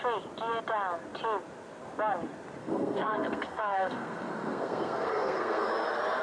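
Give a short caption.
Mostly quiet.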